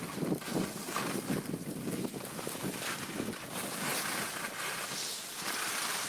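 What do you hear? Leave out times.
Wind buffeting a phone's microphone while skiing downhill, with the hiss of skis sliding over snow.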